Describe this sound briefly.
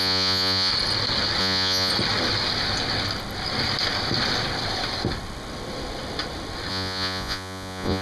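Lionel tinplate O-gauge passenger cars rolling slowly along three-rail track: a faint steady rolling sound with a few scattered light clicks from the wheels on the rails.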